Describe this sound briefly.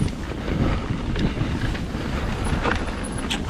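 Mountain bike riding down a rough dirt trail: a steady rumble of tyres over the ground, with scattered knocks and rattles from the bike over bumps, and wind on the microphone.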